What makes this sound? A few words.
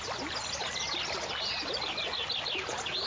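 stream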